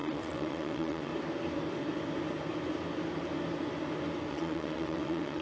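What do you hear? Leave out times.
Steady mechanical hum from a running household appliance such as a fan, with a few sharp clinks of a metal spoon against a ceramic bowl and plate while eating.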